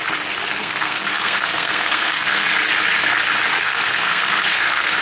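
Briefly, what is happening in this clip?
Fish pieces shallow-frying in hot oil in a pan.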